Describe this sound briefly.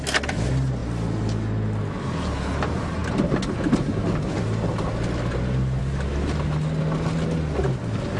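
Vehicle driving over rough, frozen farm ground, heard from inside the cab: a steady rumble of tyre and body noise with a few sharp knocks.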